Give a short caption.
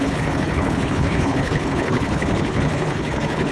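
Wonyo two-head computerized embroidery machine running, its needle bars stitching in a fast, even rhythm.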